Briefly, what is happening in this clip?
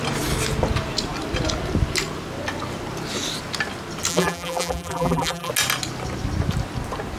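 Chopsticks clicking against a porcelain rice bowl in scattered light taps.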